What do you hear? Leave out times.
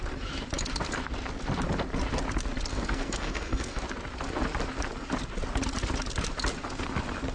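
Mountain bike riding fast down a rough trail: tyres rolling and crunching over dirt, rock and dry leaves, with steady rattling and knocking from the bike over the rough ground and a heavy low rumble.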